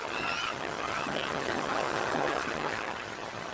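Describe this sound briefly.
Sea waves washing in.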